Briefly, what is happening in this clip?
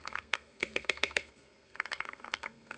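Typing on a custom 60% mechanical keyboard: lubed Gateron Hippo switches on a brass plate in a resin case, with PBT keycaps.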